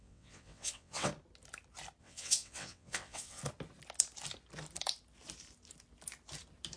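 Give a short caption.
Hands squishing, poking and folding a thick, glossy white-glue slime packed with jumbo and medium foam beads. The sound is irregular crackling, popping and squelching.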